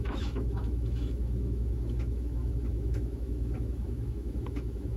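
A steady low hum, with a few faint clicks and taps from fingers handling a hard plastic graded-coin slab.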